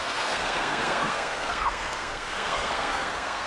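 Small sea waves washing in and out on a pebbly beach, a steady surging hiss that swells and eases. A few brief faint calls sound over it.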